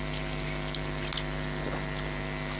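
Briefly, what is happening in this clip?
Close-miked chewing of a mouthful of chow mein noodles, with sharp wet mouth clicks scattered irregularly throughout, over a faint steady hum.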